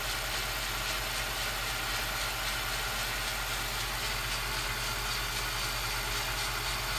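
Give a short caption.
Steady low electrical hum under an even hiss, unchanging throughout, with no train sounds: the background noise of the home-movie transfer.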